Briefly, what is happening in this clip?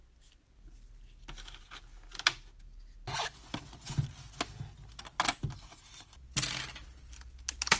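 Stiff clear plastic window sheet crackling and rustling as it is handled and pressed into the thin metal body of a 1950s Joustra tin toy bus, with scattered sharp clicks of the metal.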